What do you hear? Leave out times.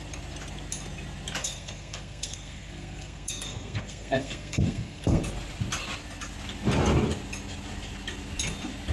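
Irregular metallic clinks and knocks of hand tools, bolts and engine parts being handled while a turbocharger is fitted to a Cummins diesel engine.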